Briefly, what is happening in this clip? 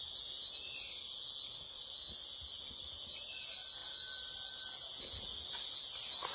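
Steady, high-pitched drone of a jungle insect chorus, with faint scattered ticks and short chirps beneath it.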